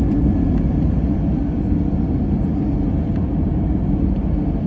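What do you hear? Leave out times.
Airbus A320 heard from inside the cabin on final approach: a steady low rumble of engines and airflow.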